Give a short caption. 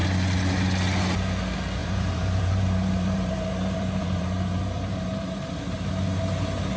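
Kubota DC70G combine harvester running steadily as it cuts and threshes rice, its diesel engine holding a constant hum.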